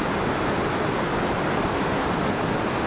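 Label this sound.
rapids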